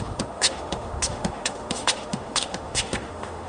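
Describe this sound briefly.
A soccer ball being juggled on the feet.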